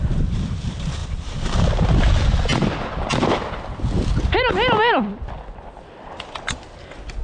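Footsteps swishing through dry grass, then two shotgun shots about two-thirds of a second apart at a flushed game bird, followed by a short wavering call.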